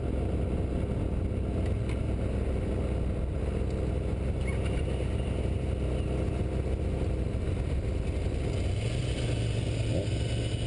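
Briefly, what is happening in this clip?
Yamaha R6 sportbike's inline-four engine running close to the bike-mounted camera.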